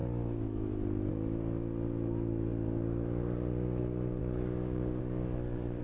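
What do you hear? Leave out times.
Vespa scooter's single-cylinder engine and exhaust under way.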